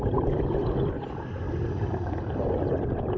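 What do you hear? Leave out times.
Underwater sound picked up by a diver's camera: a steady rushing and gurgling of water and air bubbles.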